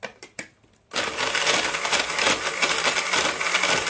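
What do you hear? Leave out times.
Electric countertop blender blending avocado and milk into a milkshake: after a few faint clicks.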